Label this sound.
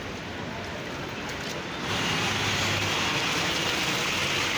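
car splashing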